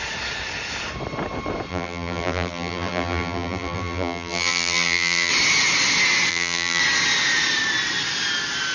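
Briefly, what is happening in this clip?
Boeing B-52H Stratofortress's TF33 turbofan jet engines running at ground power, a high whine over a rushing rumble.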